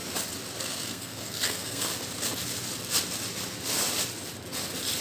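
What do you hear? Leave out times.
Thin plastic carrier bag rustling and crinkling as it is handled and pulled over a plastic bowl, in a run of irregular crackles.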